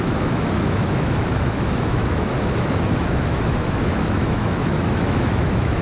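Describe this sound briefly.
Toyota MR2 Mk2 driving at speed down a mountain road: a steady rush of wind and road noise on the externally mounted camera, with no clear engine note standing out.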